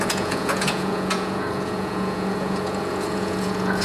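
Computerized flat knitting machine running, its carriage traversing the needle bed: a steady mechanical whir and hum with several sharp clicks in the first second and a half, and a louder rush starting near the end.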